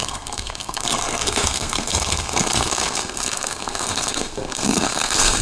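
Plastic mailer bag crinkling and crackling as fingers pick and peel at its packing tape, with one sharp, louder crack about five seconds in.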